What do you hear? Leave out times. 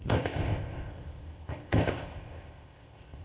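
Aerial firework shells bursting.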